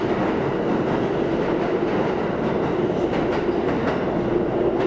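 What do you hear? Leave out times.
New York City subway R train of R160 cars pulling out of an underground station.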